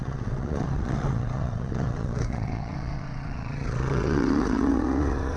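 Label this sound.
dirt bike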